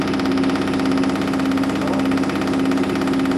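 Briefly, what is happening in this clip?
Diesel injector test bench running: the drive motor spins the high-pressure fuel pump with a loud, steady hum while a Bosch common-rail injector is fired in the idle/start test at about 300 bar.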